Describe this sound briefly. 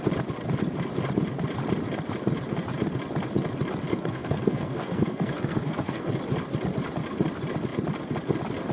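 Several old Japanese kerosene stationary engines (hatsudōki) running together in a steady mechanical din.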